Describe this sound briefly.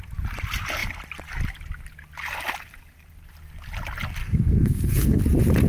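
Hands sloshing and splashing in shallow muddy water while feeling about in the mud for fish.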